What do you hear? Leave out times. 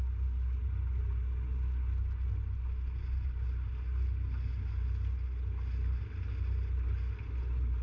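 Jet boat running at speed across choppy lake water: a steady, loud low rumble of engine and wind buffeting the bow-mounted microphone.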